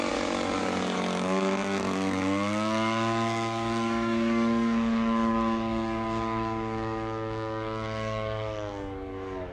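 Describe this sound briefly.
Radio-controlled model airplane's engine and propeller running overhead.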